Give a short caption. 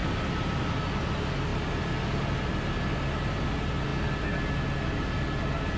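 Airbus AS350 Écureuil helicopter in flight: a steady, loud running sound, a thin high turbine whine over a dense low rotor rumble.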